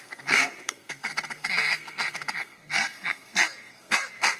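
Duck quacking: a string of loud, separate quacks spaced irregularly, about half a second to a second apart.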